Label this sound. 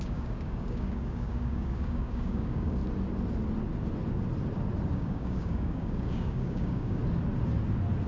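traffic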